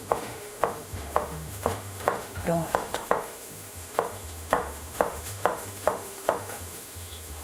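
Chef's knife chopping celery on a cutting board, a sharp knock about twice a second with a short pause midway. Under it, onion sizzles steadily as it fries in oil in the pan.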